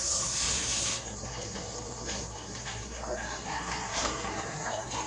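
A rooster crowing in the background. A high steady hiss stops abruptly about half a second in.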